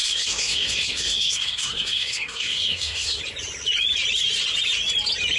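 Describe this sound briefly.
A flock of budgerigars chattering: a continuous stream of short chirps and warbles that rise and fall in pitch, many birds calling over one another.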